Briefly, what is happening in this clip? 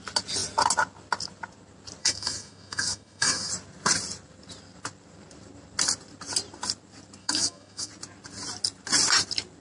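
Eating rice mixed with dal by hand from a stainless steel plate: fingers squishing and mixing the rice, scraping across the plate, and close chewing, heard as short scattered clicks, rubs and wet smacks, a few of them louder.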